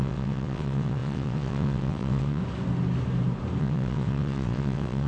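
Motorized treadmill running steadily with a person walking briskly on its belt at 3.4 mph up a 14% grade: a steady motor hum with belt noise.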